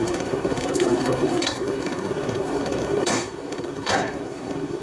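Fried salt-cod pieces tipped off a ceramic plate into a glass baking dish, with four sharp knocks of the plate and spatula against the dish, the last two the loudest, over a steady hum.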